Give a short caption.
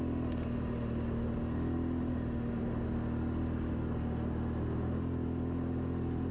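ATV engine running steadily under way.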